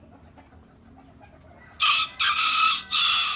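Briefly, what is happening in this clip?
A rooster crowing again and again.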